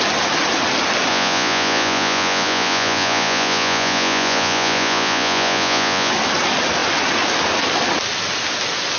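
Steady rushing of waterfalls, an even hiss of falling water. About eight and a half seconds in it drops to a quieter, thinner rush of water.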